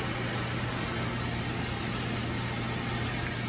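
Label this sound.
CNC mill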